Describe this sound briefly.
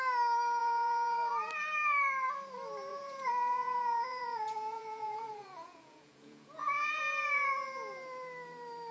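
Cats caterwauling.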